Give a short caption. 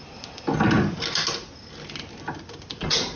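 Scattered metal clicks, knocks and scrapes as a screwdriver is levered and twisted through a steel eye bolt clamped in a bench vise, prying the eye open.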